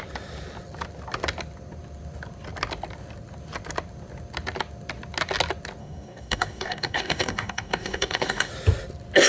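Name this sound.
keyboard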